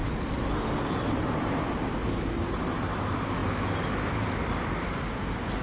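Steady street noise of traffic, picked up by a handheld phone, with a few light clicks as the phone is handled.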